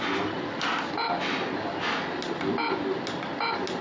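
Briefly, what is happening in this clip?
ZKTeco WL-20 time attendance terminal's keypad beeping with each button press.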